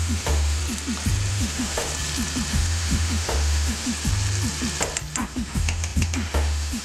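Boneless chicken chunks sizzling in oil in a frying pan as they brown. A utensil stirs and turns them, with a cluster of sharp clicks against the pan around four and a half to five and a half seconds in.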